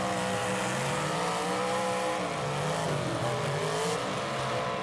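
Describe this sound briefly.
Demolition derby cars' engines running hard.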